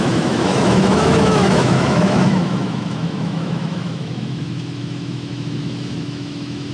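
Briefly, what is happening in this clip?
Spray jets of a touchless automatic car wash hitting the car, heard from inside the cabin.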